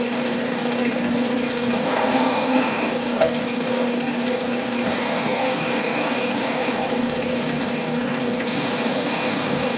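A bench belt-and-disc sander runs with a steady motor hum while a block of 2x4 wood is pressed against the sanding disc in three spells, each adding a hiss of abrasive on wood. There is one brief knock about three and a half seconds in.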